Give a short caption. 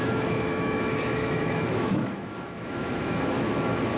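Rubber two-roll mill and the factory machinery around it running: a loud, steady mechanical din with several steady whining tones and scattered clicks and knocks.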